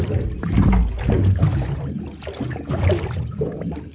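Water lapping and slapping against the hull of a small aluminium boat in uneven surges.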